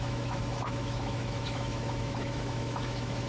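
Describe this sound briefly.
Kittens suckling at their mother: soft, scattered wet clicks and smacks over a steady low hum.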